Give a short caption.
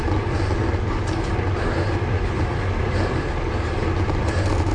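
Steady wind rumble and road noise from a road bike climbing at an even pedalling pace, picked up by a GoPro on the bike, with a few faint clicks.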